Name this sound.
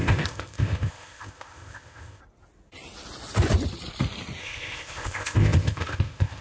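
bike and ramps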